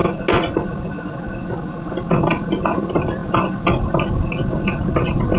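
Clicks and light metallic rattling from a door's lever handle and lock plate being handled. There is a sharp click a little under half a second in and another about two seconds in, followed by a run of small, quick clicks.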